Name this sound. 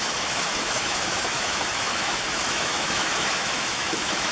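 rain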